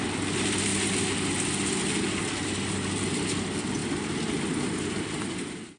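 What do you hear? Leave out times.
Kubota DC-70 rice combine harvester's diesel engine and threshing machinery running steadily under load as it cuts rice.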